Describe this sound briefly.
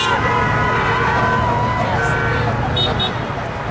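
Car horns honking over passing traffic: several horns sounding, some held and some tooted in quick repeated bursts.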